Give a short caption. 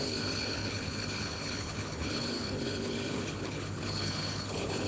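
Metal lathe running while a cutting tool bores out the inside of a spinning hexagonal metal part, throwing sparks. The sound is a steady machine hum with a faint high whine from the cut that comes and goes.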